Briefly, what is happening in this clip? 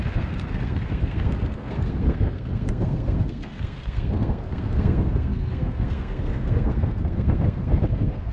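Wind buffeting the microphone of an action camera on a moving cyclocross bike, over a constant low rumble and jolts from riding fast on a rough dirt track.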